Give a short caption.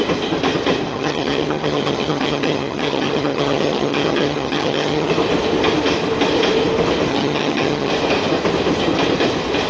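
Garib Rath Express passenger coaches running past, their wheels clattering over the rail joints in a fast, continuous clickety-clack.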